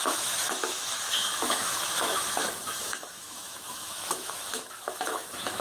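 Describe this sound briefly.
Raw chicken pieces sizzling in hot oil with onions in a pan, stirred with a wooden spatula that knocks and scrapes against the pan now and then.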